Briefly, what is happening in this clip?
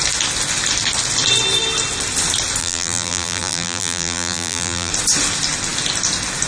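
Half-boiled potato pieces frying in hot olive oil in a metal wok: a steady crackling sizzle with scattered louder pops.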